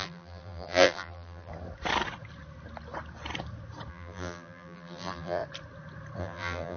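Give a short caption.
A large and a small dog swimming in a lake, paddling and splashing, with short sharp splashes throughout.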